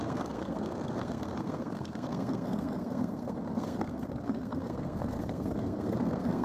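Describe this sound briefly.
Wind buffeting a handheld camera's microphone outdoors.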